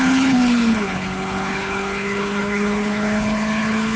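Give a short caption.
A 1993 Honda del Sol's four-cylinder engine and valved exhaust at full throttle, revving high with the exhaust valve open above 5,500 rpm, where VTEC engages.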